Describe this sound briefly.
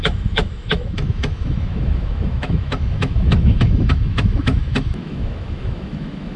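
A hammer driving a nail into the joint of a wooden pole frame.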